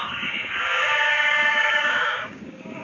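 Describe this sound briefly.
High-pitched wailing cries.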